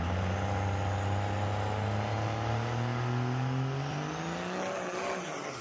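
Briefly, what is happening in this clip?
Diesel drag-racing pickup trucks at the starting line: an engine held under load, its pitch climbing slowly as it builds up for the launch.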